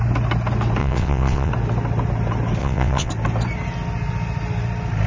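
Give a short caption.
Diesel engines of heavy earthmoving machinery running steadily.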